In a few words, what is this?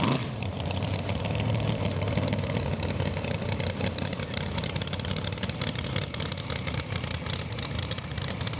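dragster engine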